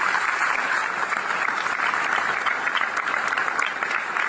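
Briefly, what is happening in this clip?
Audience applauding, a dense, steady clapping that holds at an even level throughout.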